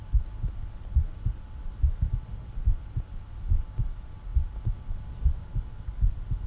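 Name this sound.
camera handling noise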